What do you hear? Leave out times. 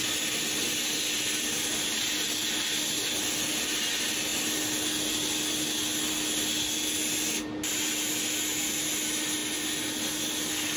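Sandblasting gun in a blast cabinet, a steady hiss of compressed air and abrasive grit stripping rust off steel parts, over a faint steady low hum.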